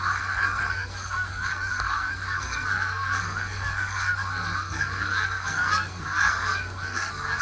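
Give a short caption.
A flock of Canada geese honking continuously as they fly in to land, many birds calling over one another.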